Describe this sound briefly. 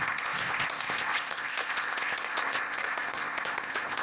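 Audience applauding in a concert hall: a steady wash of clapping with many sharp single claps standing out close by.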